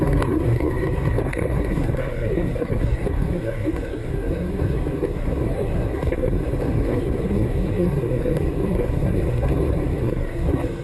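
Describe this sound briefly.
Honda Pioneer 1000 side-by-side's parallel-twin engine running steadily as the machine drives over a rocky dirt trail, with occasional knocks from stones under the tyres.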